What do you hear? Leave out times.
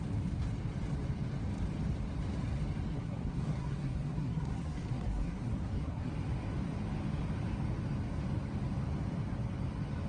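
Cabin noise of a Boeing 757-300 on its takeoff run and climb-out: the jet engines at takeoff power, a loud steady noise with a heavy low rumble and a few faint steady tones.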